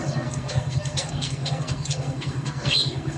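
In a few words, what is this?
bird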